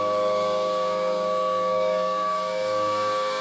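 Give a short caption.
Federal Signal Thunderbolt 1003 rotating outdoor warning siren sounding a steady chord of several tones, the level swelling and dipping as the horn turns.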